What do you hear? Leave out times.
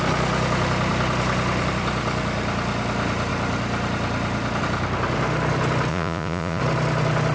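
Vintage tractor engines running at low road speed, a steady low engine note with a regular pulse that changes pitch a few times as tractors pass.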